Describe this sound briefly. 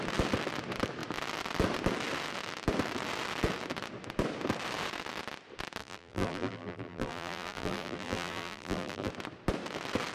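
A GBV-Weco G-Force 1000 consumer fireworks cake firing a dense, near-continuous barrage.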